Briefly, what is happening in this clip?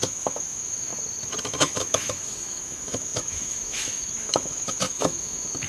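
A steady, high insect drone, with scattered knocks and clacks of green bamboo poles being handled and set against each other.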